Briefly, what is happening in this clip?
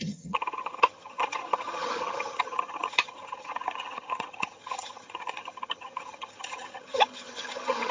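Fast-forwarded sound of a screwdriver unscrewing bolts on a small machine and parts being handled: a rapid clatter of clicks and light metal taps, with short squeaky gliding tones now and then.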